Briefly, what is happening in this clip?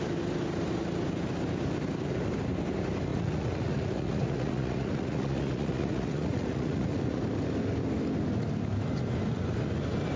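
Motorcycle running steadily at riding speed in city traffic: engine and road noise from the bike itself.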